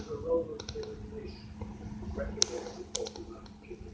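A few faint, sharp clicks at uneven intervals, the sharpest a little past halfway, over a low steady hum.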